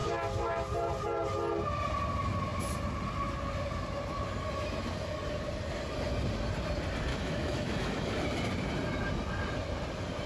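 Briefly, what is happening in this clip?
CSX coal train passing at speed.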